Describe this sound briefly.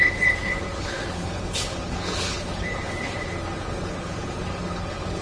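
Steady low hum of a ship's machinery and ventilation, heard on the bridge. A few short high beeps and scattered clicks come through it.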